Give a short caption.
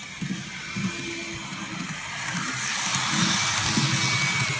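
N-gauge TOMIX KiHa 40 2000-series model railcar running on its track, its small motor whining over the rumble of wheels on the rails.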